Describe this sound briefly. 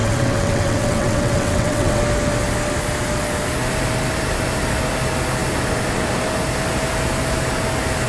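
Radio-controlled Spitfire model aircraft in flight: its motor and propeller give a steady tone that drifts slightly up and down in pitch, under heavy wind rush on a microphone mounted on the wing.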